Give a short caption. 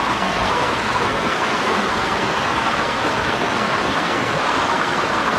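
Shallow mountain stream running over rocks and riffles: a steady rush of water.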